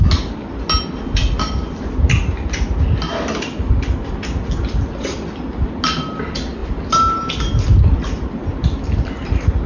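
Spoons and chopsticks clinking and scraping against ceramic bowls during a meal: irregular light clicks, some ringing briefly, with soft low thumps at the table.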